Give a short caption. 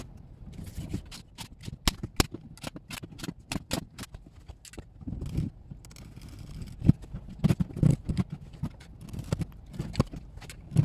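Corrugated plastic sheet being handled and cut with a utility knife: irregular scraping, clicks and knocks.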